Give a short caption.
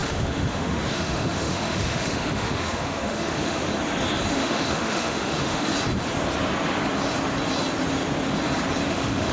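Steady jet aircraft noise across an airport apron: a continuous rumble and hiss with a steady hum running underneath.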